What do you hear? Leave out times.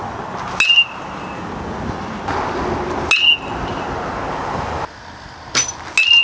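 Metal baseball bat striking pitched balls in batting practice.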